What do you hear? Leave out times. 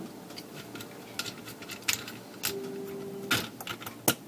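Scattered light clicks and knocks from a 3D-printed plastic gearbox plate and its attached drive motor being handled and turned over.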